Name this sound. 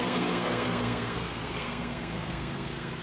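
vehicle engine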